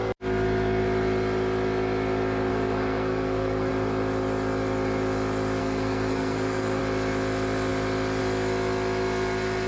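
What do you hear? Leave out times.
Air compressor running steadily, with the hiss of a gravity-feed spray gun laying primer onto a plywood cabinet.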